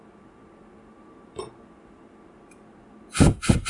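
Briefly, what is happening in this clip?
A steady faint hum with a thin whine.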